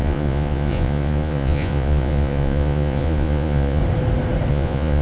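Steady low rumble of background machinery with a faint steady hum, a few faint clicks over it.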